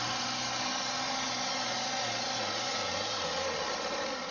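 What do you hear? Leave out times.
International Harvester pro farm pulling tractor's turbocharged diesel engine running flat out under load as it drags the weight-transfer sled.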